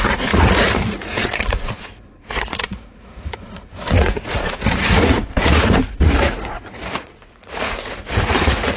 Handling and opening a box from Amazon
Handling and opening a medium-sized Amazon box. Ripping the package open after shaking it. Pulling out the plastic air pouches and multiple small products from the box. Rustling items around. Setting items down on a desk. Throwing the box.
Recorded in my studio on a Neumann TLM 103 microphone.
amazon, handle, opening, packaging, plastic, shake, squish, ziplock